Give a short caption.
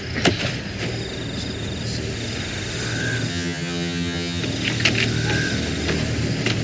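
Night-time outdoor ambience: crickets trilling in rapid pulsed chirps, with a few short higher chirps and a couple of sharp clicks over a low steady drone.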